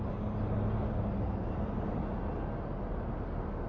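Steady background rumble of noise in a pause between speech, with a faint low hum in the first second or so.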